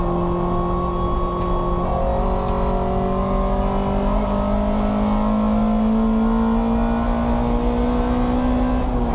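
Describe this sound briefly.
Race car engine at full racing load, its pitch climbing through each gear and dropping at each upshift.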